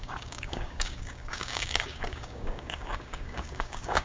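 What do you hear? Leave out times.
Close-miked eating: chewing and biting into curried chicken, eggs and rice. Curry-soaked rice is squished by hand, under a dense, uneven run of wet mouth clicks and smacks.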